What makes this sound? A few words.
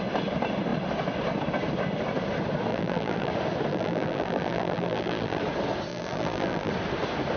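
freight train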